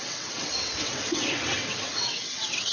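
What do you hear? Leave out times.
Hands handling and stripping water lily stems among water spinach in a plastic colander: a soft rustle of stalks and leaves.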